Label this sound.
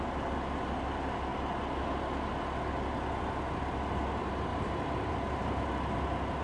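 diesel railcar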